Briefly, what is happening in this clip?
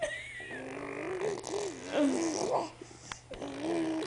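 Baby blowing raspberries: buzzing, spitting lip trills mixed with her voice, in three bouts with short pauses between.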